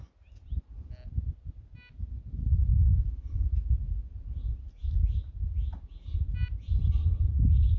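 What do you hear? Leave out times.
A low rumble on the microphone that comes and goes.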